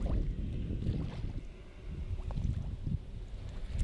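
Small waves lapping against a gravel lake shore, with wind buffeting the microphone in an uneven low rumble.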